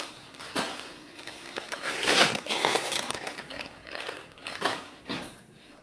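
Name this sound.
plastic wrapping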